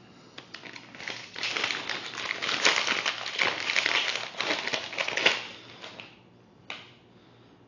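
Clear plastic packaging bag crinkling in the hands as it is opened and handled, then a single light tap near the end.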